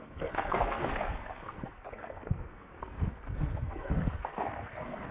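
Shallow river water sloshing and splashing as a released chum salmon swims off, with wind buffeting the microphone in low thumps.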